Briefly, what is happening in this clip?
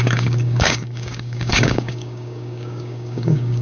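A phone is handled and set in place against a countertop: a few knocks and scrapes.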